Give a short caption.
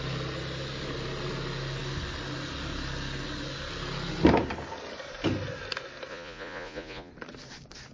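Electric random orbital sander with a 220-grit disc, turned down to just under 3,000 RPM, running steadily while sanding primer on a fibreglass boat deck, its pitch wavering a little as it is pushed over the surface.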